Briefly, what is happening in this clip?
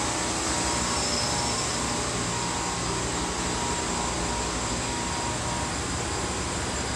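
Container ship engine room machinery running: the slow-speed two-stroke main diesel engine and auxiliary machinery make a loud, steady drone with a constant low hum and a hiss across all pitches.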